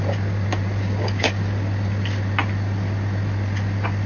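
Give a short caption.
Axe-shaped dough cutter chopping a slab of soft yeast dough into strips, its blade knocking sharply against a wooden table about a dozen times at uneven intervals, over a steady low hum.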